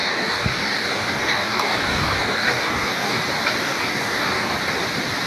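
Steady rush of typhoon rain and flowing floodwater: an even hiss of water with a few faint taps scattered through it.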